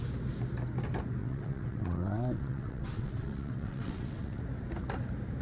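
Light clicks and rustles of carded Hot Wheels packages being handled on a plastic spinner rack, over a steady low hum of store ambience, with a brief murmured voice a little before the middle.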